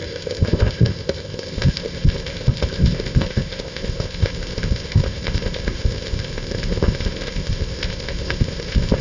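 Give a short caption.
Underwater sound picked up through an action camera's waterproof housing: a muffled low rumble of moving water with many scattered sharp clicks and knocks.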